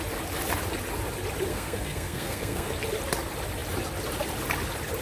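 Shallow creek water trickling steadily over rocks, with a few faint clicks, about three, as stones or gear are handled.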